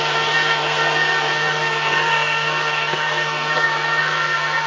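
KitchenAid stand mixer running with a steady whine, its wire whisk beating egg whites into a white foam in the steel bowl.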